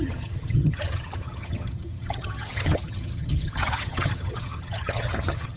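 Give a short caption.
Shallow paddy water splashing and trickling as small fish are lifted out of it on a bundle of baited hook lines.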